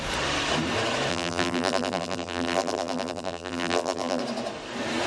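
Toyota Mark II JZX100's 1JZ straight-six running with the bonnet open, warm after about twenty minutes of running to bleed air out of a freshly filled cooling system. The engine note swells and dips a little.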